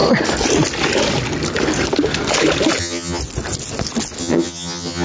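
Water splashing and sloshing in irregular bursts as a hooked fish thrashes at the surface while being reeled in beside the boat.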